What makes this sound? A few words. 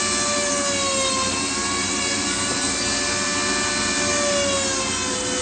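rotary tool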